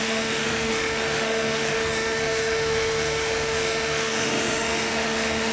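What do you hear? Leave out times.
Hydraulic waste-paper baler's power unit, its electric motor and hydraulic pump, running steadily: a constant hum with a steady whine over a hiss.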